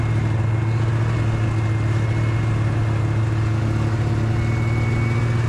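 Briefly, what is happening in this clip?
Yamaha Venture snowmobile engine running steadily while riding.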